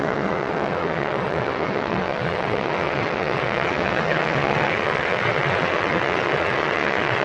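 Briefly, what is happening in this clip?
Steady rushing of the Rhine Falls, a large waterfall, as one continuous even roar of water.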